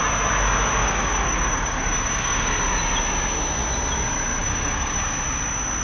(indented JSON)
{
  "title": "Utena, Lithuania, at the street(air conditioner)",
  "date": "2021-04-29 18:30:00",
  "description": "standing at the street under some strange sound emitting air conditioner. recorded with sennheiser ambeo headset",
  "latitude": "55.51",
  "longitude": "25.61",
  "altitude": "112",
  "timezone": "Europe/Vilnius"
}